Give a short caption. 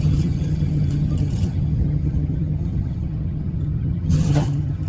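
Diesel railcar running along the line.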